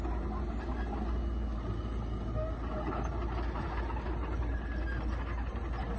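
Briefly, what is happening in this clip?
Heavy diesel earthmoving machinery working: a loud, steady engine drone with a continuous mechanical rattle.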